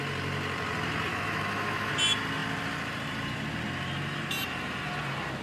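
Car cabin noise while driving in city traffic: a steady engine hum and road noise. Two short high-pitched chirps cut through, a little before halfway and again near the end.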